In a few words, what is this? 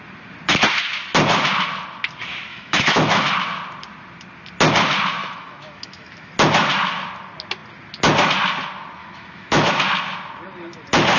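pistol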